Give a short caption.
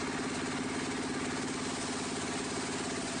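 Sawmill bench circular saw running steadily while a plank is fed through it: a loud, even mechanical drone with a constant whirring hiss above it.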